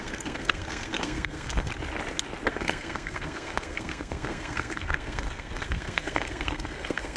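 Mountain bike tyres rolling over a loose gravel trail, a steady crunching rattle with many small sharp clicks from stones and the bike.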